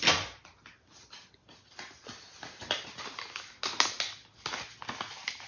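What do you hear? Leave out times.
A sheet of white copy paper being handled and folded by hand: irregular rustling and crinkling with small sharp crackles as it is bent and creased.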